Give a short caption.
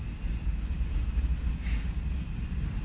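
Night insects trilling steadily: a high-pitched chirping made of rapid, evenly spaced pulses, over a constant low rumble.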